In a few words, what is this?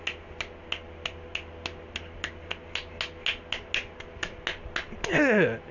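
finger snapping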